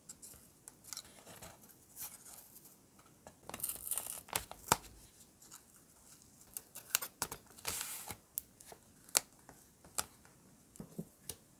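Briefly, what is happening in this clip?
Paper pieces and ticket-style stickers handled close up and laid onto a notebook page: crisp paper rustling and crinkling in short, irregular bursts, with light taps and clicks from metal tweezers.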